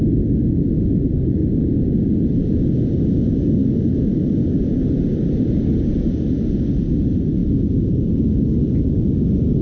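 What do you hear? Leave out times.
Ocean surf breaking and washing up the beach, under a steady low rumble of wind buffeting the microphone.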